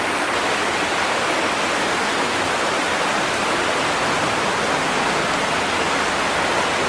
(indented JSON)
{
  "title": "Holmfirth, West Yorkshire, UK - WLD 2015 Following the Holme downstream",
  "date": "2015-07-18 23:50:00",
  "description": "Walking along the river in the dark, following the direction of the river, the sound flows from left to right and the volume rises and falls.\nRecorded with a zoom H4n's internal mics.",
  "latitude": "53.57",
  "longitude": "-1.78",
  "altitude": "147",
  "timezone": "Europe/London"
}